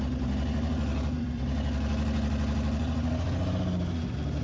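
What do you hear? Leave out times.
Engine of a 1953 International R-180 pickup running as the truck is driven slowly, heard from inside the cab, its speed rising and falling.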